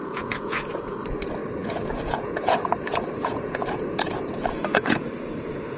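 Knife chopping an onion: a run of irregular sharp clicks for about five seconds, then stopping, over a steady hiss.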